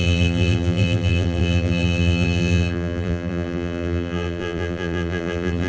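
Tractor horns honking over the low running of engines: several long blasts, then a run of quick short beeps. The sound cuts out abruptly near the end.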